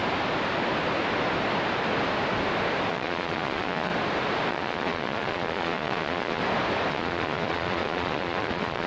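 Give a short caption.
Distant ocean surf heard from a clifftop overlook, blending into a steady, even wash with no separate wave breaks.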